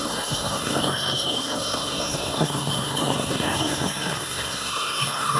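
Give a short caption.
Handheld angle grinder cutting through a clamped rectangular metal tube.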